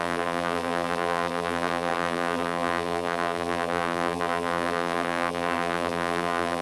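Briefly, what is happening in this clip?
Steady cockpit noise of an MD-80 airliner in flight: an even rush of air and engine with a faint steady whine.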